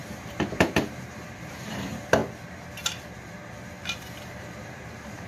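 Wooden furniture parts knocking and clacking as a bench leg and dowel-jointed frame are fitted together and handled on a wooden workbench: three quick knocks in the first second, then single knocks about a second apart.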